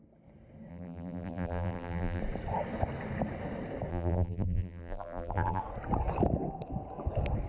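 Water gurgling and sloshing around an action camera submerged in a swimming pool, heard muffled from under the water, with many scattered knocks and thuds. It swells about a second in.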